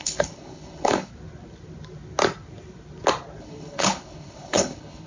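Thick, glossy school-glue-and-borax slime being pressed and folded by hand, giving a series of sharp pops and clicks as trapped air bursts, about eight in all at uneven intervals.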